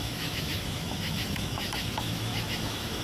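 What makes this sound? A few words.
insects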